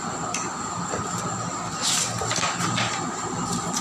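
Large paper pages of a drawing book being handled and turned: a short rustle about halfway through, then two sharp crackles of the paper, over a steady faint background hum.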